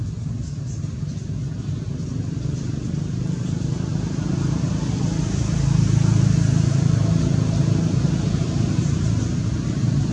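A motor vehicle's engine running: a steady low rumble that grows louder over the first half and then holds, with faint voices behind it.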